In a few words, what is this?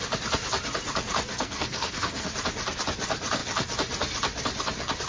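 shaker bottle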